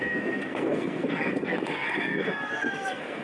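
A rooster crowing in the background: a long, drawn-out call that slowly falls in pitch. It sounds over the ambience of an outdoor tennis court, with a sharp knock about one and a half seconds in.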